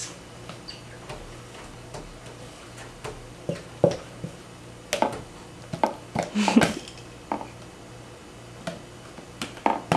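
Hollow plastic knocks and taps from a clear plastic bin being handled and bumped against a plastic stacking-ring post, a cluster of sharp knocks in the middle and a few more near the end.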